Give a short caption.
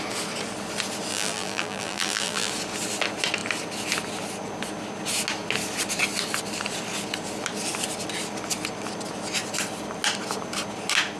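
A paper origami boat being folded and creased by hand.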